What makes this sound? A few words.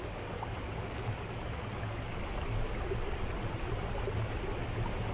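soundscape composition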